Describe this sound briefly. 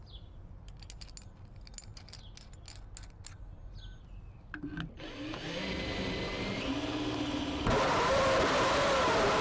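Light clicks and clinks as a bimetal hole saw is fitted to a cordless drill.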